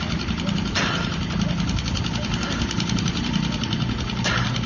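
A small boat engine running steadily at low speed, with two sharp knocks, one about a second in and one near the end.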